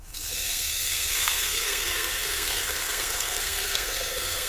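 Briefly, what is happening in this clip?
Bathroom tap running into a washbasin, filling it with water.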